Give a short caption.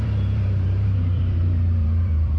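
Yamaha Wolverine X4's twin-cylinder engine running at a steady, high speed under load through its CVT, which is fitted with a JBS primary sheave.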